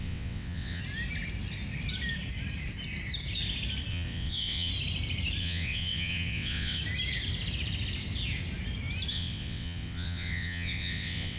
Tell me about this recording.
Forest quietly waking up, very early on the morning. Ambiance is not noisy, it's appeased. Robin singing on a nearby tree, and distant blackbirds.